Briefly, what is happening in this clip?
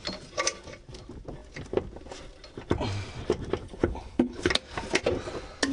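Irregular knocks, clicks and scrapes of a classic Mini's heater unit being handled and worked up into place under the dashboard, hooking onto its latches and pivoting up against the bulkhead.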